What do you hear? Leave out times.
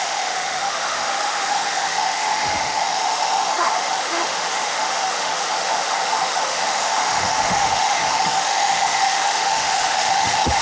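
Hair dryer blowing steadily, run on its cold setting to dry a small child's hair.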